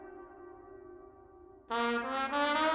rijeka, d404, tunel, trumpet, reverberation